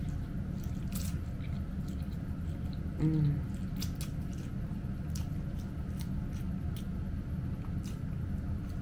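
A person chewing spicy noodles and fried chicken close to the microphone: wet chewing with scattered sharp clicks, and a short vocal hum about three seconds in.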